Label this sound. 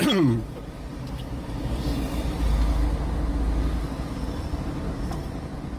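cough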